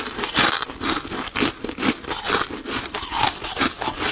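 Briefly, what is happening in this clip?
Soft freezer frost being bitten and chewed close to a clip-on microphone.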